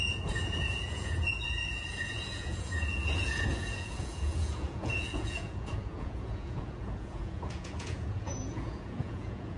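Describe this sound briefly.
St. Louis MetroLink light rail car running, heard from inside the car: a steady low rumble.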